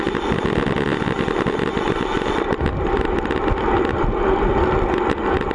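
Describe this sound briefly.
Steady rushing wind buffeting the microphone of a bicycle-mounted action camera, mixed with tyre and road rumble from riding road bikes.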